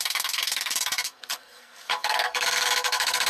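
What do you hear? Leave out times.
Hammer tapping metal door pins into pre-drilled holes in the edge of a white wooden cabinet panel. It comes as five runs of rapid, light taps with short pauses between them.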